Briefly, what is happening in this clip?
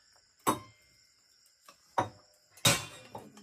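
Metal ladle knocking against the rim of a metal cooking pot while cooked rice is scooped out.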